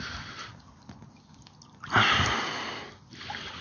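Wellington boots wading through shallow pond water: soft sloshing, then a louder splash about two seconds in that fades away over about a second.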